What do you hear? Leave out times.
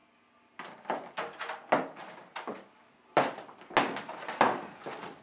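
Footsteps and door bumps as several people walk out through a doorway.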